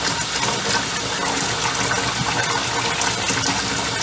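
Tap water running steadily from a faucet into a utility sink that is filling with soapy water.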